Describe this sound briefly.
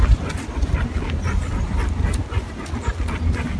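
A dog panting, with scattered short crunches of footsteps on a dirt path.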